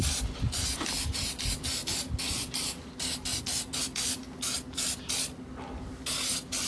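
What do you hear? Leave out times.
Aerosol spray-paint can hissing as paint goes onto a small engine's exhaust muffler.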